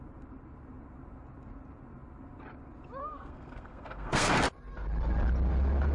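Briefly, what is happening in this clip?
Dashcam audio of a car driving on a highway: steady road and engine noise heard from inside the cabin.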